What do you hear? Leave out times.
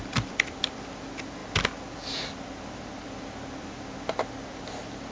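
Typing on a computer keyboard.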